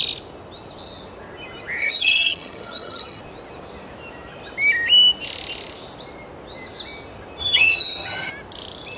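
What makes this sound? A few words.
birds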